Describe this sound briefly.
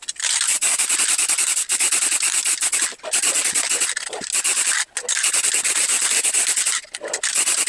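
Orbital sander running against a turned cumaru wood bowl: steady hiss with a thin high whine, in several stretches cut off abruptly.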